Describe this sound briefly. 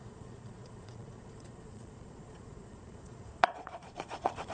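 Wooden pestle knocking and grinding nutmeg in a wooden mortar.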